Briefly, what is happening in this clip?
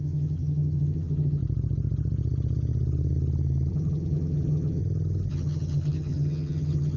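Yamaha MT-07's 689 cc parallel-twin engine and exhaust under way, recorded without wind noise.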